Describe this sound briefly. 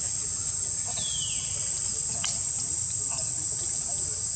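Steady high-pitched drone of insects.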